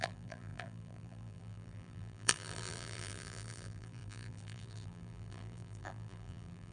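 A few light clicks, then a wooden match struck on its matchbox: a sharp scrape followed by about a second and a half of hissing as the match head flares.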